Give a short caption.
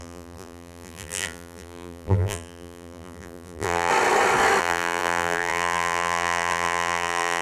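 A few light clicks and a knock.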